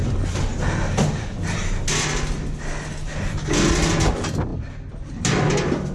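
Metal wire-mesh gate rattling and banging as it is climbed over, with repeated knocks and thumps from hands and feet on the metal.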